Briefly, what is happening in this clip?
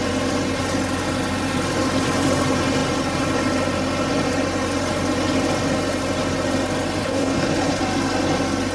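Massey Ferguson 383 diesel tractor engine running at a steady speed while the tractor mows pasture with a rotary cutter (bush hog).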